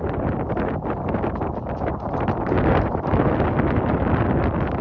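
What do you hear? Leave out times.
Strong wind buffeting the microphone, a loud rumbling rush that swells and eases.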